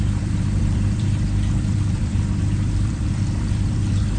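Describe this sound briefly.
Aquarium filter pump running with a steady low hum, under the sound of water trickling and pouring in the tank.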